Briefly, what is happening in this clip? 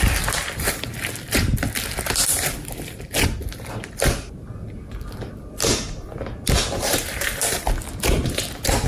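Glossy slime mixed with foam beads being squeezed, stretched and kneaded by hand: sticky squelches with irregular pops and crackles, in uneven bursts with short lulls.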